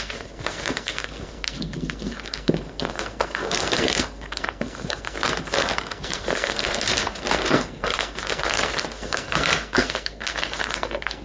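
Clear plastic vacuum-sealer bag crinkling and rustling as peeled white asparagus spears are slid into it by hand and the bag is pressed flat, in an irregular run of crackles.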